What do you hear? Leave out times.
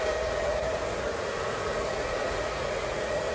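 Revlon blow dryer running steadily on low with its nozzle attachment on: a constant rush of air with a steady whine in it.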